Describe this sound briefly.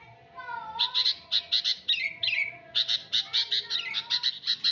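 Caged sooty-headed bulbul (kutilang) singing.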